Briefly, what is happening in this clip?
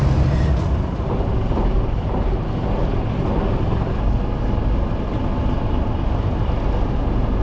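Steady low rumble aboard a small fishing boat at sea.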